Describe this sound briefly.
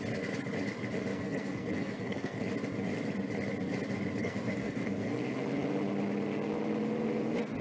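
Car engine running loud.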